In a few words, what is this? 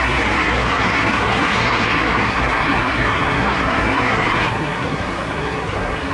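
background noise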